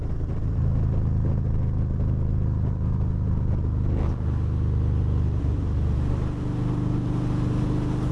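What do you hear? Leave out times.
Harley-Davidson Electra Glide V-twin engine running while the motorcycle is ridden. The engine note holds steady.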